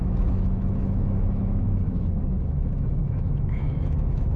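Truck diesel engine running, heard from inside the cab as a steady low drone; its pitch drops a little about halfway through.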